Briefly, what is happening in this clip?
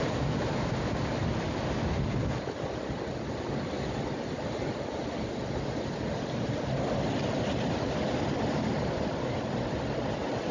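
Ocean surf breaking over rocks and washing in.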